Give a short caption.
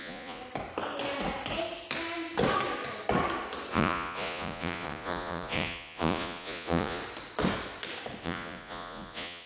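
Tap shoes striking a wooden studio floor in quick rhythmic tap-dance steps.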